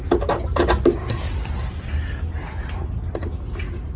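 Light metallic clicks and taps from a brake line's flare nut and fitting being worked free of its mount by hand, several in the first second or so and one more near the end, over a faint low hum.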